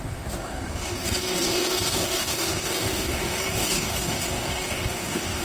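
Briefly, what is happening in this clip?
Wood lathe running while a turning gouge cuts the outside of a spinning white pine bowl: three long passes, each a loud hiss of shavings.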